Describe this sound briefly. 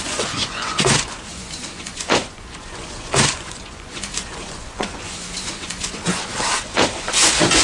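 Cardboard boxes being shifted and handled among plastic bags: irregular knocks, scrapes and rustling.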